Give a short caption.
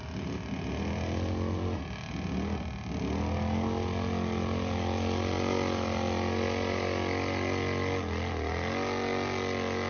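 Mud-racing vehicle's engine revving hard through a mud hole.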